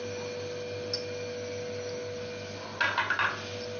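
A quick cluster of clinks from kitchenware, a few sharp strikes about three seconds in, over a steady low hum.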